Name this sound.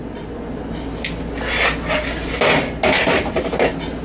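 dishes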